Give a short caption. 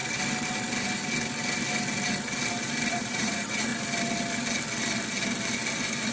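GS260 metal-cutting band saw running its blade through a rectangular metal tube: a steady machine noise with a high, continuous whine from the blade in the cut.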